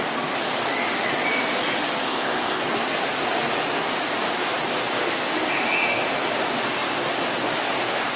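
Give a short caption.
A quieter outdoor background.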